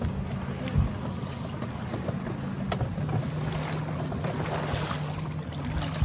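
A small boat's motor running at a low idle: a steady low hum with a slight dip in pitch about two and a half seconds in, over wind and water noise. Two dull thumps, one about half a second in and one near the end.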